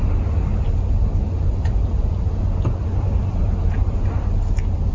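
A steady low rumble runs throughout, with faint soft clicks every half second or so from a cat licking its paw.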